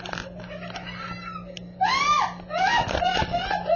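A person shrieking in a high voice: one loud rising-and-falling squeal about halfway through, then a run of shorter wavering shrieks. Before it, quieter rustling and handling bumps.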